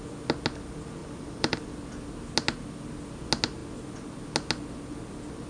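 Small push button on an RC brushless ESC's setup switch being pressed five times, about once a second, each press a quick double click of press and release, stepping through the ESC's programming menu.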